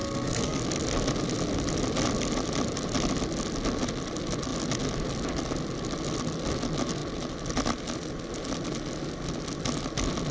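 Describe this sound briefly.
Wind rushing over the microphone of an action camera carried on a road bike in a fast-moving racing bunch, with road rumble and rattling clicks from the loosely mounted camera.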